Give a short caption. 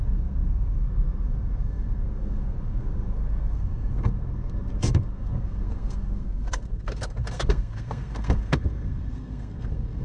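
Car sounds: a steady low rumble of a car.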